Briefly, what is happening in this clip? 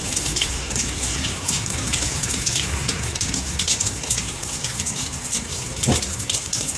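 Rain falling and dripping.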